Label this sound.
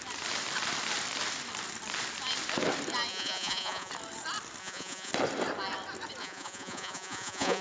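firework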